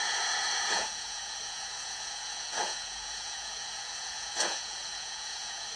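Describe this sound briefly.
Steam locomotive sound played by a Zimo sound decoder with a YouChoos sound project in a Hornby OO model of a GWR 61xx Large Prairie tank running on a rolling road.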